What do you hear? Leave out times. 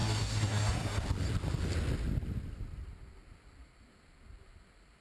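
Xaircraft X650 quadcopter's electric motors and propellers running with a steady hum as it comes down to land.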